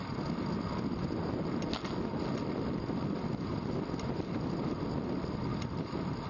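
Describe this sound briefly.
Steady rumble of wind buffeting a handlebar-mounted GoPro Hero 2 microphone on a moving bicycle, mixed with road noise from the tyres and handlebars.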